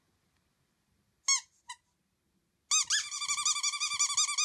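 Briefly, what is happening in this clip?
Small dog whining in high-pitched, wavering cries: two short yelps.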